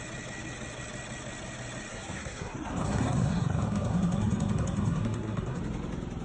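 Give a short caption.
A propane-fuelled portable inverter generator started on its electric start.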